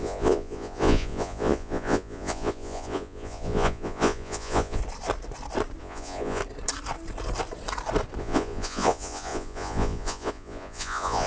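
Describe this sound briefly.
Crunching and chewing of powdery white ice frost, many sharp crisp crunches in quick succession.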